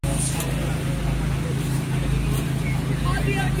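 A truck engine idling with a steady low hum, cutting in suddenly just after the start. Faint voices near the end.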